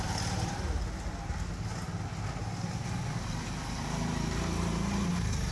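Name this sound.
vehicle engine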